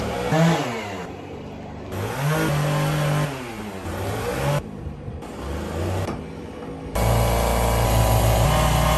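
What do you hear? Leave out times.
Workshop power tools running in a string of short clips, their motors rising and falling in pitch and cutting off abruptly between clips.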